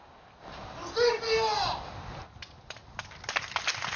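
A single voice in the crowd shouting out one long cry that falls in pitch, a call for justice that breaks a silence. Scattered claps follow, building into applause near the end.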